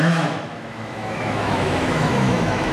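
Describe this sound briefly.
McLaren 570S twin-turbo V8 running at low speed while creeping up to a drag strip start line.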